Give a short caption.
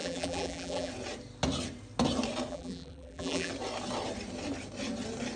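Metal spoon stirring and scraping semolina as it roasts in ghee in an aluminium pan, with a light sizzle: the first stage of suji halwa.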